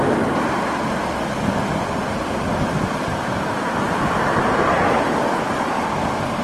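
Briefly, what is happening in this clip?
Water rushing over a weir with wind on the microphone.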